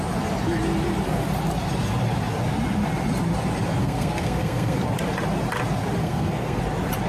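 Steady hum of a large dining room, with a brief murmur of voices. A few sharp clinks of a metal fork on a plate come between five and six seconds in.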